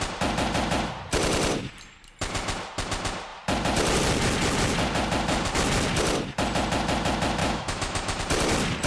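Rapid automatic gunfire, several long bursts of shots separated by brief pauses, the longest burst lasting close to three seconds.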